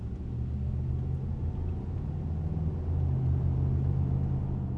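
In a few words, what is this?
children, car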